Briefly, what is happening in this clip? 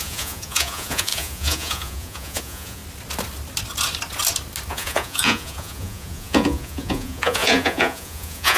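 Scattered clicks, taps and light knocks of parts being handled and fitted against a painted Riga 12 moped frame.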